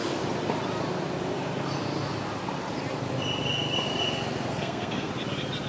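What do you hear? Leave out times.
Outdoor park ambience.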